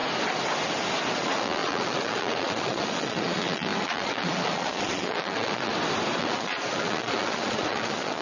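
Hardwood lumber waterfall grading deck running: a loud, steady mechanical din of chain conveyors, with boards sliding and knocking against the decks now and then.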